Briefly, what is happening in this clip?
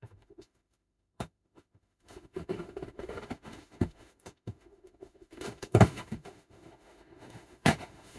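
Cardboard shipping box opened by hand: tape pulled off and flaps and contents rustling in bursts, with a few sharp knocks against the box.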